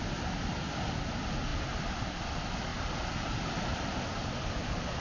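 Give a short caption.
Steady rush of a large waterfall falling into the sea, mixed with wind on the microphone. The noise changes in tone abruptly a few times.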